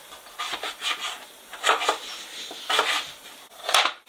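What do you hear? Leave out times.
Kitchen knife cutting a carrot into sticks on a plastic cutting board.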